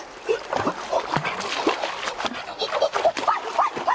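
Hands splashing and churning the water of a shallow rocky stream, with a quick run of slaps and bubbly plinks and gurgles from the stirred-up water.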